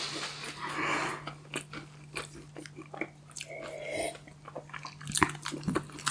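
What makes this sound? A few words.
chewing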